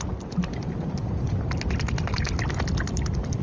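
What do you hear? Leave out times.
Mute swan dabbling with its bill in shallow water.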